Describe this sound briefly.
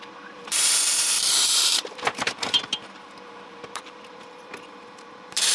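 Wire-feed (MIG) welder running short welds on a steel tube frame.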